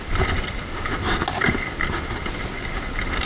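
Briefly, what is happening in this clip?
Mountain bike rolling down a bumpy dirt trail.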